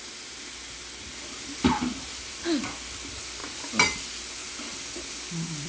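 Pork belly sizzling on a hot grill, a steady hiss, with two sharp clicks about two and four seconds in.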